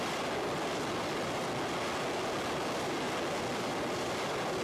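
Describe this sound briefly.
F-35C's F135 turbofan jet engine whining.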